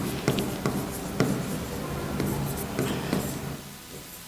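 Pen or stylus tapping and scratching on the screen of an interactive display board as words are handwritten: faint clicks and scrapes that stop about three and a half seconds in.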